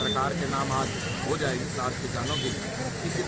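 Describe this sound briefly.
A man speaking, with a steady low rumble of street traffic behind.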